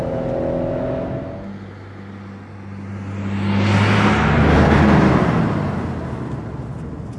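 A car speeds past: a steady engine hum, then a rushing whoosh that swells to its loudest about five seconds in and fades away.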